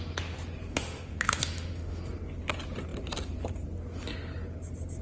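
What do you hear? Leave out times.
Paper banknotes and a binder envelope handled, with a few light clicks and rustles.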